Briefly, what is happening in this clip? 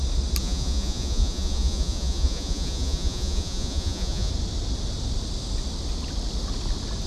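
Steady wind rumbling on the camera microphone, over a constant high-pitched hiss.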